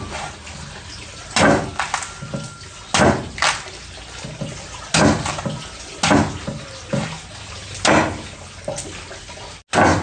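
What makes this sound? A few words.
water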